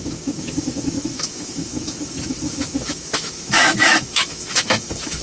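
Light handling noises on the aluminium Z-axis assembly: a hand scuffing against the plates and servo motor twice, about four seconds in, followed by a few sharp clicks.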